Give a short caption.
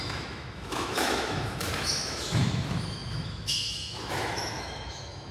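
Squash rally.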